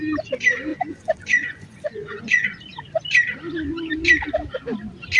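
Grey francolins (teetar) calling softly: a short, sharp high note repeated about once a second, with quieter low clucking notes in between.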